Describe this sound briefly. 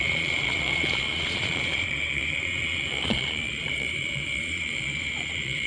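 Night insects, crickets, trilling steadily in a high-pitched drone.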